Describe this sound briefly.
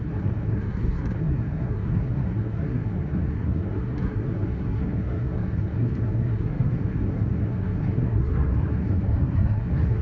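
Cabin noise inside a Boeing 787-9 airliner on descent: a steady low rumble of engines and airflow.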